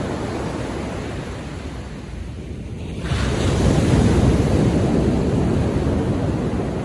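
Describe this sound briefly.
Ocean waves breaking on a beach.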